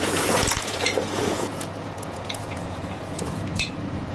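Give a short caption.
Packing tape being peeled and torn off a cardboard parcel, with the cardboard rustling and scraping.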